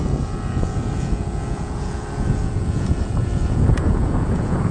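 O.S. 95 four-stroke glow engine of a radio-controlled Cessna 182 model running steadily in flight through its stock muffler, a propeller drone. A heavy low rumble of wind on the microphone runs under it.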